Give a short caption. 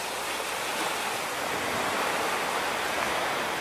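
Small waves washing up onto a sandy beach and drawing back, a steady surf hiss.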